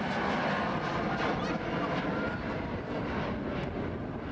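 Twin-engine jet airliner climbing out after take-off, its engines at take-off power making a loud, steady roar with deep rumble that eases a little in the last second or two.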